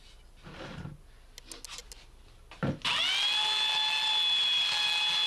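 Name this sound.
belt sander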